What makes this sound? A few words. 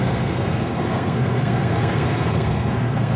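car engine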